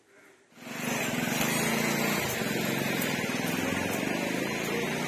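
A motor vehicle engine running steadily, with outdoor street noise, starting about half a second in after a moment of near silence.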